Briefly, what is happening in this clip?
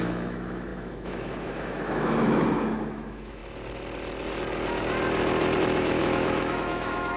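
Car engines running and accelerating on the road, in a string of shots cut together.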